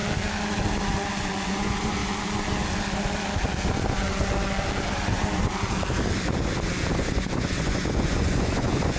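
Hexacopter's electric motors and propellers running in flight, a steady multi-toned buzz whose pitch sags and rises with throttle. In the second half it turns rougher, with wind buffeting the microphone.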